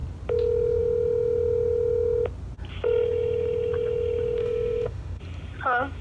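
Phone ringback tone through a smartphone's speaker: two steady tones of about two seconds each with a short gap between them, the outgoing call ringing while it waits to be answered.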